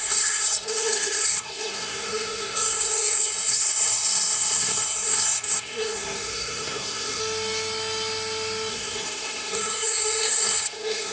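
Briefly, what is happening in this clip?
Dremel rotary tool running steadily with a diamond cutting disc, its motor whining, while a porcelain piece is pressed against the flat face of the spinning disc again and again; each contact brings a loud, high grinding hiss as the porcelain is ground flat and its sharp edges taken off.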